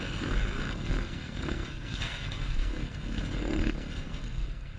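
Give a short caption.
2015 KTM 450 XC-F dirt bike's four-stroke single-cylinder engine running under load on a trail ride, its pitch rising and falling with the throttle, along with wind and rattling from the ride over rough ground.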